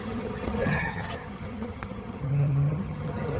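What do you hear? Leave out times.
Honeybee swarm buzzing: a steady hum of many honeybees flying around the opened hive cavity, with a few short knocks.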